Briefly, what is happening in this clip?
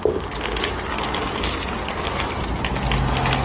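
Soaked beans being pushed by hand off a plate into a metal pressure cooker pot.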